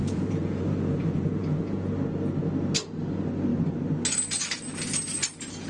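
Steady low rumble of a mine shaft cage travelling in the shaft. About three and a half seconds in, a quick run of metallic clinks and rattles from the cage's gate and chains.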